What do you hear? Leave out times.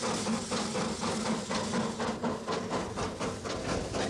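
Narrow-gauge steam locomotive working hard along the line, heard from the footplate.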